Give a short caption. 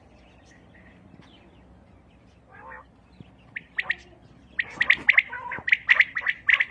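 Caged decoy quails calling for the hunt: many short, sharp calls from several birds, repeated in quick groups. A few calls open.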